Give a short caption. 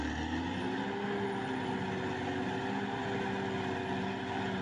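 Caterpillar D6R XL bulldozer's diesel engine running hard as it pushes soil with its blade. The engine note holds high.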